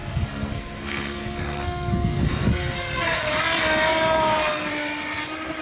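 Motor and propeller of a radio-controlled model aircraft flying overhead, a steady whine that swells and bends in pitch as it passes close about three and a half to four and a half seconds in, then fades.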